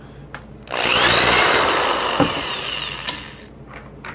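Craftsman electric drill running and boring through a plastic bottle cap held in a wooden jig. It starts about a second in, runs for nearly three seconds with its whine dropping in pitch, then fades out.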